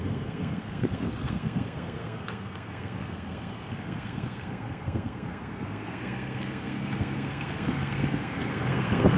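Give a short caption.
Wind buffeting the phone's microphone over a steady low motor hum.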